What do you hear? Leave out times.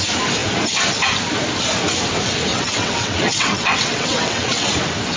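Ice lolly production line machinery running: a steady, dense mechanical noise with irregular clacks from the conveyors and handling mechanism.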